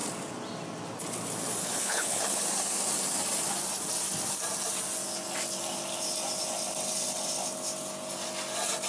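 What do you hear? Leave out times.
Water spraying from a hose onto a motorcycle, a steady hiss, with the electric water pump feeding it running alongside with a steady hum.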